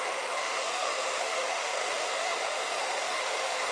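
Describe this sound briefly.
Handheld blow dryer running steadily, blowing air onto wet hair to dry and set a gelatin protein treatment: an even, loud rushing noise.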